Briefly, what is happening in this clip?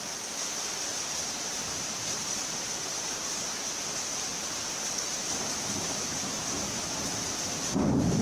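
Steady rain hiss.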